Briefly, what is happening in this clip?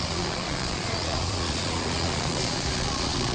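Outdoor background.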